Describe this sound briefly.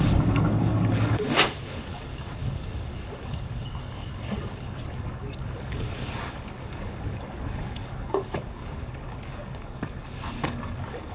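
Low, steady rumble of wind on the microphone at the seaside.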